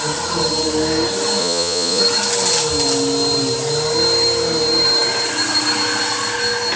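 Bagless upright vacuum cleaner running steadily as it is pushed back and forth over the floor, its motor hum wavering slightly up and down in pitch.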